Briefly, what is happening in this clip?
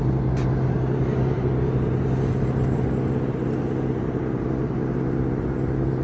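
A vehicle engine idling: a steady low hum that holds an even pitch throughout.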